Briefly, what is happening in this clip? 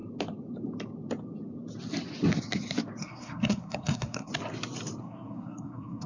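Laptop keys and touchpad clicking in irregular taps while browsing pictures.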